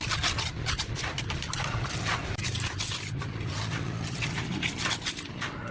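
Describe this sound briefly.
Steel trowel scraping and tapping wet concrete as it is packed and smoothed into a steel channel mould for a balustrade top rail: irregular scrapes and clicks throughout.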